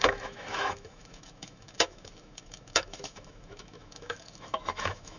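Tin of stewed beef being opened by hand: a brief rustle, then sharp metal clicks about a second apart and a quick cluster of clicks near the end as the lid gives.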